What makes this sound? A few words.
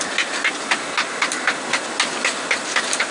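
hand-patting dough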